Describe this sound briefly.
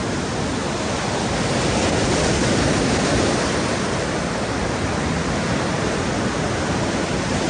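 Sea waves washing onto a beach.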